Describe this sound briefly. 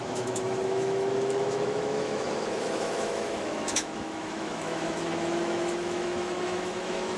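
Ford Escort ZX2's four-cylinder engine heard from inside the cabin, accelerating on track.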